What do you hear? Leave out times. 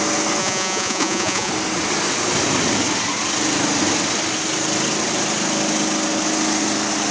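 Plastic crusher (granulator) running, its 37 kW electric motor and cutter rotor giving a loud, steady hum and whir.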